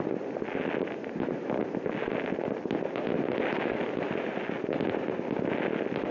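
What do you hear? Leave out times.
Many fireworks and firecrackers going off all over a town at once: a dense, unbroken crackle of overlapping bangs and pops.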